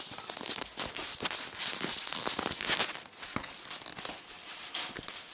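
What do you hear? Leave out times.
Handling noise from the recording phone: a crackling rustle of the microphone rubbing, with irregular sharp clicks and knocks.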